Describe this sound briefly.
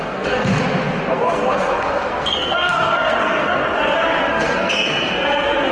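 Indoor futsal play: the ball is kicked and bounces on the hard court.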